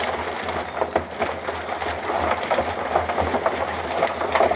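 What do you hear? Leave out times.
Live crabs scrabbling and clicking against one another and the sides of a plastic bucket, with rustling as they are bound with plastic string; a steady jumble of small clicks and scrapes.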